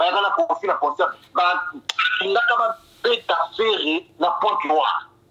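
Speech only: a person talking rapidly in short phrases, the voice thin and narrow, as over a telephone line.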